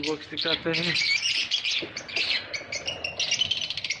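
Lovebirds chattering: a dense run of high, rapid calls with brief pauses.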